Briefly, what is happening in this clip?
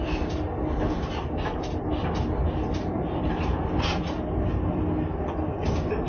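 Heritage electric railcar running along the track, heard inside its driving cab: a steady low rumble of wheels on rail with frequent short rattles and clicks throughout.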